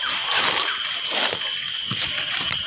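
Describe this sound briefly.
Dry leaf litter rustling underfoot on a forest floor: a few scattered light rustles.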